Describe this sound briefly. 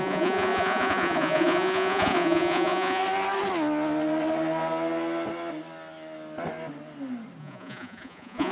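Slalom race car engines driven hard through the bends, the pitch climbing and dropping with each gear change. The first car's note falls and fades as it drives off.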